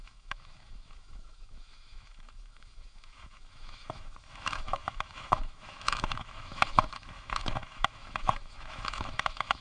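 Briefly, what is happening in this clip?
Edges sliding and scraping over groomed snow during a downhill run, with a steady wind rumble on the body-worn microphone.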